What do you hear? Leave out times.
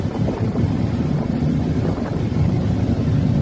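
Navy patrol boat running at sea: a steady low engine rumble mixed with wind buffeting the microphone.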